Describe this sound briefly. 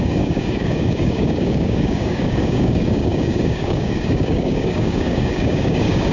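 Passenger train running on the track, heard from an open carriage window: a steady rumble of wheels on the rails, with a faint steady high whine above it.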